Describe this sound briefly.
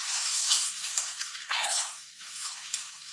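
Crinkling and crackling of small plastic Lay's chip packets being torn open and handled, an irregular run of sharp little crackles.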